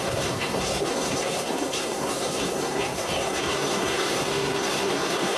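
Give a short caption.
Water pouring in a strong stream from a pipe into a half-filled inflatable paddling pool, splashing steadily.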